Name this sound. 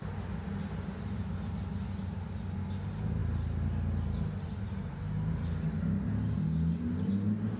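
rumble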